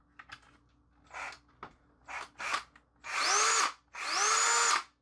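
Ridgid cordless drill motor spinning up: a few short trigger blips, then three longer runs of about a second each, the pitch rising and then holding steady. The repaired battery pack, its corroded board cleaned, is now powering the drill.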